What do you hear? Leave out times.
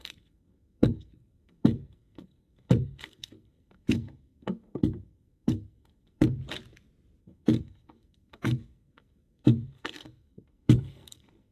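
Axe chopping into a log.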